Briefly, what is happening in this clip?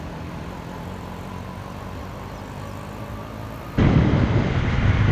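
Bajaj Dominar 400's single-cylinder engine running at road speed, with loud wind buffeting on the microphone over the engine's steady drone.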